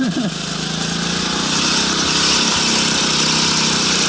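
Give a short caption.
Go-kart's small engine running hard, its pitch rising and falling over and over as the kart speeds up and slows through the corners.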